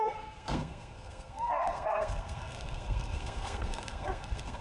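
Hunting hounds barking: a short yelp right at the start, then two loud barks in quick succession about two seconds in.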